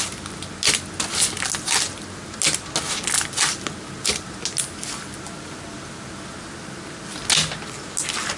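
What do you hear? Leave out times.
Thick slime worked by hand, pressed and stretched, giving sharp pops and clicks.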